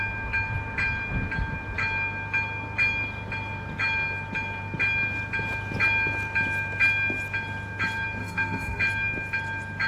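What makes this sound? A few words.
crossing bell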